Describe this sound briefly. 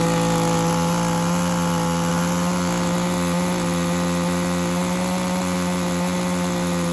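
Echo 3901 two-stroke chainsaw test-run: it revs up from idle to full throttle and holds it steady.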